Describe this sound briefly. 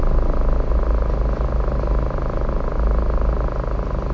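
Car engine idling while stopped in traffic, heard from inside the cabin as a steady low rumble with a faint hum.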